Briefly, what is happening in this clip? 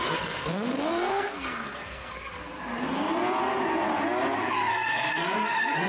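Drift cars' engines revving hard, rising and falling in pitch again and again, over tyres squealing and skidding.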